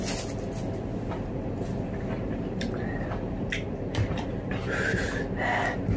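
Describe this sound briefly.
Light clicks and rustles of drinking straws being unwrapped and pushed into small drink cartons.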